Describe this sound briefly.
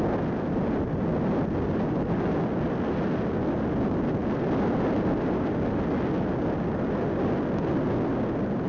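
Loud, steady wind noise rushing over the microphone of a camera carried along on a moving bicycle, without change.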